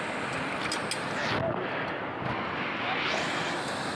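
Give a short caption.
Steady rushing noise of a fast-flowing shallow river, mixed with wind on the microphone, with a few faint clicks.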